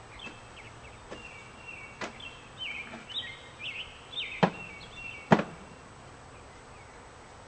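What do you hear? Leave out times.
Honeybees from a captured swarm buzzing around an open hive.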